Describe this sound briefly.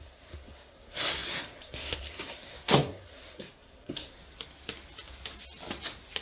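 A person quietly handling things.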